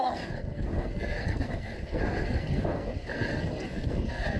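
Mountain bike riding fast down a dirt trail: wind buffeting the camera microphone over the rumble of knobby tyres on packed dirt and the bike rattling over bumps.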